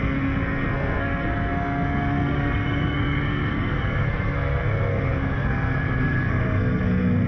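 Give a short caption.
Onboard sound of a Lola T298 racing sports car's BMW M12/7 two-litre four-cylinder racing engine at full throttle, its pitch climbing and breaking repeatedly as the driver shifts through the gears and lifts for corners.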